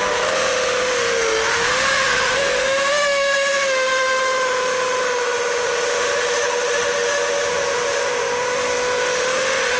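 FPV quadcopter's brushless motors and propellers whining loudly as heard from the onboard camera, the pitch shifting slightly with throttle: it dips about one and a half seconds in and rises again near the end.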